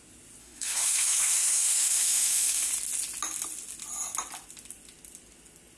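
Hot tempering oil with mustard seeds and curry leaves poured onto coconut chutney: a sudden loud sizzle about half a second in that dies away over the next few seconds, with a few sharp clicks.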